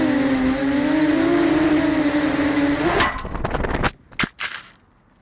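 FPV quadcopter's electric motors and propellers whining as recorded on board, the pitch wavering with the throttle. About three seconds in it crashes into a goal frame: a burst of clattering knocks, the motors cut out, a couple more knocks as it tumbles, then only a faint hiss.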